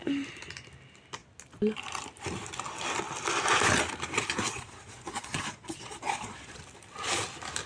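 Cardboard shipping box being torn open by hand: tape and flaps ripped and scraped in irregular tearing strokes with a few sharp clicks, the loudest tear about three and a half seconds in.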